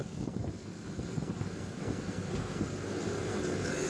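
Diesel engine of a Hindustan 50 hp tractor running steadily while hauling a heavy load of sugarcane, with wind rushing over the microphone.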